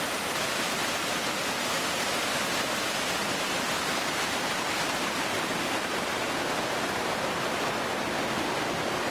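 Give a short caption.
Small waterfalls cascading over limestone boulders into a stream.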